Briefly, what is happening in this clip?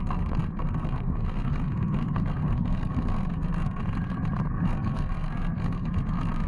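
Steady rush of wind over a bike-mounted camera's microphone, mixed with the rolling noise of bicycle tyres on gravel and tarmac while riding.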